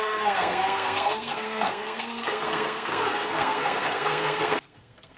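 Hand-held immersion blender running in a tall beaker, puréeing cooked liver and garlic with a little melted lard. Its motor pitch wavers up and down with the load, and it cuts off suddenly near the end.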